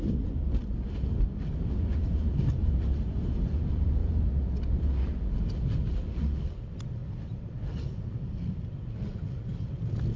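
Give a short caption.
Steady low rumble of road noise from a moving vehicle, with a few faint clicks over it.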